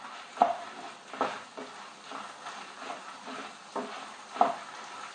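A wooden spatula stirring coriander seeds and dried red chillies in coconut oil in a nonstick wok, dry-roasting the spices for a sambar masala. A light sizzle runs under several sharp scrapes of the spatula against the pan.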